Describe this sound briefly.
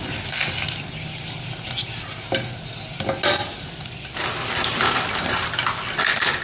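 Prawn crackers deep-frying in hot oil in a metal pot, with a dense sizzle and crackle as they puff, and chopsticks knocking against the pot a few times.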